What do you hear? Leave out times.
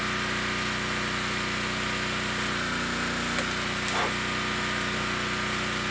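Steady electric hum of a shrink tunnel's heater blower and conveyor motor running, with a few faint clicks as shrink film is handled.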